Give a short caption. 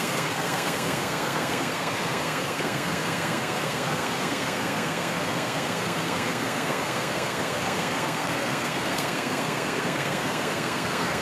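Steady, even rushing noise of flowing water.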